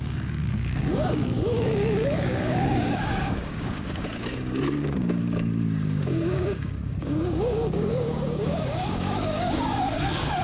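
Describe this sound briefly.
72V Sur-Ron electric dirt bike ridden hard across rough ground: the motor's whine rises and falls with speed over rushing wind and drivetrain rattle, while a petrol dirt bike's engine revs up and down nearby.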